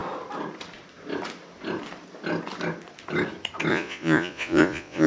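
A sow grunting: a run of short, low grunts, about two a second, growing louder toward the end. This is the rhythmic grunting of a sow nursing her newborn piglets.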